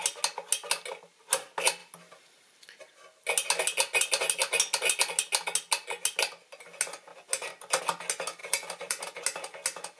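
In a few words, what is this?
toy adding machine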